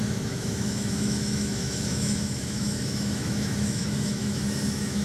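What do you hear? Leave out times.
Steady, even drone of diesel-driven dredging machinery: a pontoon-mounted hydraulic excavator working a submerged dredge head, with water churning around it.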